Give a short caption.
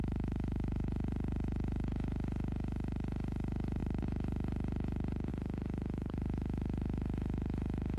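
Steady electrical hum and buzz with many overtones, the noise of a silent film's transfer rather than anything in the scene. Several faint clicks mark the film's splices.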